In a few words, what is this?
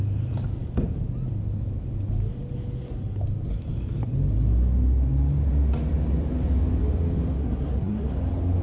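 rumble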